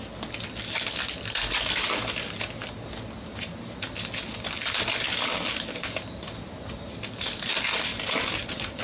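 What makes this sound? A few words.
pack wrapper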